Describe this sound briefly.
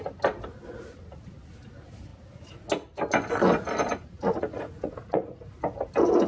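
Ratchet spanner clicking as it turns the nut on the coach bolt of a home-made wooden block jack, raising the block to lift a sagging cabinet shelf.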